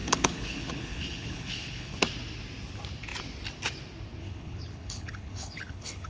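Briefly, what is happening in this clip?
Scattered sharp plastic clicks and handling sounds as the stop switch and primer bulb of a Makita EK7651H four-stroke power cutter are worked by hand.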